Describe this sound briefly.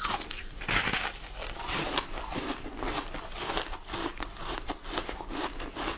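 Close-miked biting and chewing of a chunk of frozen passion fruit ice: dense, rapid crunching and crackling without a break.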